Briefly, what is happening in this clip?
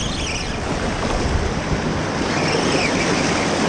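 Surf washing against the jetty's rock boulders: a steady rushing noise, with wind buffeting the microphone.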